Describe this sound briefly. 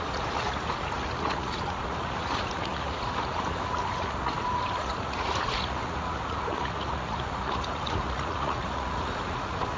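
River water rushing and lapping against an inflatable stand-up paddleboard drifting through choppy current, with small irregular slaps and splashes against the board.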